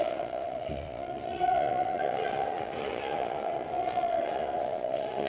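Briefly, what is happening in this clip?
Ice hockey game in an echoing indoor rink.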